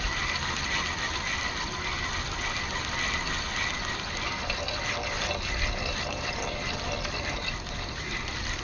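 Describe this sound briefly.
Spinning reel being wound steadily while a hooked fish is played on a float rod, a thin steady whine running through most of it, over water noise.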